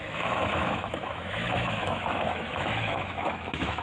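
A car fully engulfed in flames: the fire rushing with steady crackling and popping, a sharper pop about three and a half seconds in, and a low rumble underneath.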